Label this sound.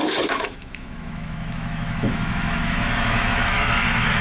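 engine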